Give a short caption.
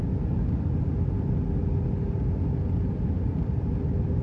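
Steady roar of an Airbus A320's engines and rushing air heard inside the passenger cabin during the descent on approach with flaps extended, with a steady droning tone running through it.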